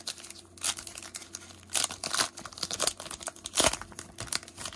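Foil wrapper of a trading-card pack being torn open and pulled apart by hand: irregular crinkling and tearing crackles, the loudest a little before the end.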